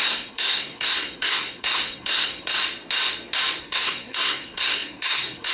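Steel hammer striking a motorcycle crankshaft flywheel in a steady series of taps, about two and a half a second, each blow ringing briefly off the steel. The blows are knocking the pressed-together flywheels back into line to true a crankshaft that is way off.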